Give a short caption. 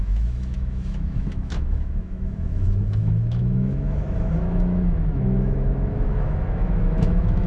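Car engine and road noise heard from inside the cabin.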